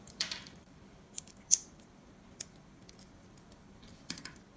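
Small plastic building bricks clicking as they are handled and pressed together: a few scattered sharp clicks, with a short cluster about half a second in, the loudest click near two seconds, and another short cluster near the end.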